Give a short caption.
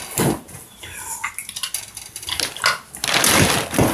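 Irregular knocks and thumps in a small room.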